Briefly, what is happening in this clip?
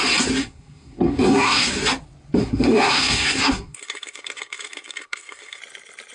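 Metal hand plane taking shavings off the edge of a fir board.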